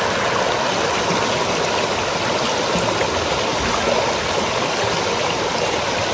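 Steady, even rushing of flowing water.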